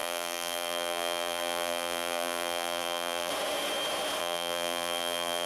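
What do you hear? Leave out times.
Handheld electric air pump running steadily with a high whine as it blows air into an inflatable boat tube through its valve.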